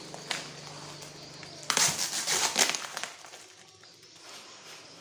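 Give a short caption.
Brown packing tape and cardboard wrapping being ripped off a parcel by hand. A few small crinkles and scrapes come first.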